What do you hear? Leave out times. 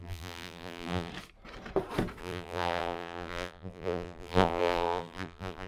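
Cardboard shipping carton and molded pulp end caps scraping and rubbing, with plastic wrap crinkling, as a boxed desktop computer is worked out of the carton.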